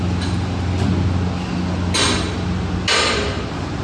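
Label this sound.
cable machine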